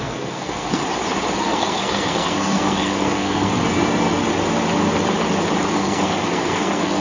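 Steady rush of a forest stream, with a few faint bird chirps early on and a low steady hum joining about two and a half seconds in.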